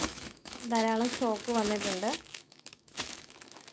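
Clear plastic film wrapped around folded cotton fabric crinkling as it is handled, in two spells: in the first second, and again from about two and a half seconds in.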